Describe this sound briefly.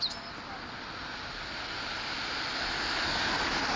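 Two Keikyu electric trains pass one after the other.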